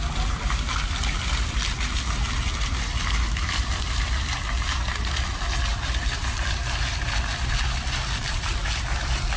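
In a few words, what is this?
ambient noise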